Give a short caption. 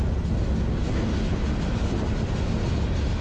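Freight train rolling along, heard from aboard one of its cars: a steady, loud rumble and rattle of wheels on rails.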